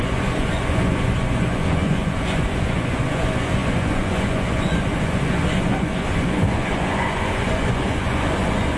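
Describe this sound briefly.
Running sound of a JR 211 series 3000 subseries electric train, heard from inside the car: the hum of its MT61 externally ventilated traction motors (gear ratio 5.19) holds at an even pitch over the rumble and clatter of the wheels on the rails, the train at a steady speed.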